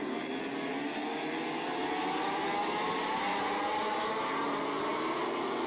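A pack of MotoGP racing motorcycles accelerating through the corners, several engines at once with overlapping rising notes. The sound grows louder about two seconds in as the bikes come closer.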